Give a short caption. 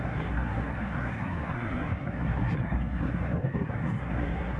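A boat's engine running steadily with a low hum, with wind buffeting the microphone.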